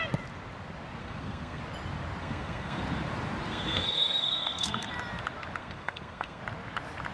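Open-air football-match sound with wind noise on the microphone and a brief shout from a player early on, then a referee's whistle blown once, a single high note held for about a second, near the middle.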